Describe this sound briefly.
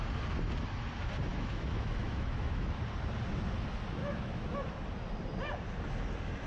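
Wind buffeting the microphone of a moving rider, a steady low rumble.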